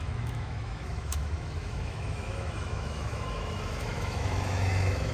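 Steady low rumble of road traffic. A few light sharp clicks from eggs being cracked with a fork over a steel bowl, the clearest about a second in.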